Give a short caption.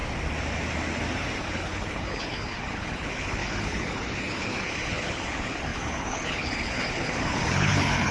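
Scania 164L 620's 16-litre V8 diesel on open exhaust pipes running with a deep rumble.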